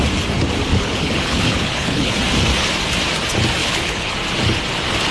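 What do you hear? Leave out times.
Heavy storm rain pouring down in a steady loud hiss, with irregular low thumps and rumbles from strong wind gusts.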